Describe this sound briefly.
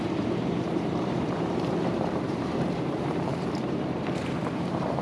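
A motor running steadily, with a low hum, as the truck that will not run is pulled onto a trailer.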